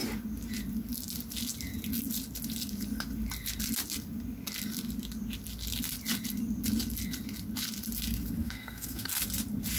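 Thin plastic bag crinkling and rustling around a bagged wild honeycomb, with a few sharp snips and snaps as pruning shears cut through its twig, over a low steady hum.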